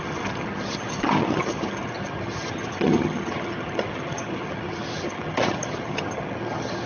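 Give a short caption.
Heavy fireman's axe chopping into and splitting hardwood firewood rounds.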